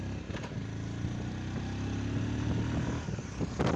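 A motor vehicle's engine running, its pitch rising slowly as it picks up speed, then easing off about three seconds in. Near the end, wind buffets the microphone in loud rough gusts.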